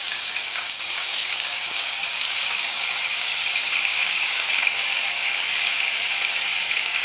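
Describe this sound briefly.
Batter-coated anchovies deep-frying in hot oil in a kadai: a steady, loud sizzle.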